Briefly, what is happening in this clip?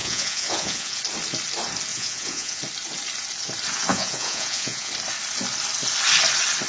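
Aubergine slices, coated in turmeric, chilli and salt, shallow-frying in oil in a non-stick pan, with a steady sizzle.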